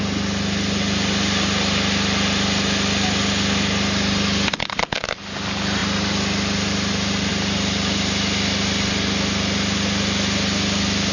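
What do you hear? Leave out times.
Gerb-driven firework wheels and fountains of a ground piece burning, giving a loud, steady hiss of spraying sparks with a low hum underneath.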